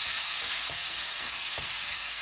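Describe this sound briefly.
Sliced onions frying in hot mustard and sunflower oil in a metal pot, a steady sizzle as they soften.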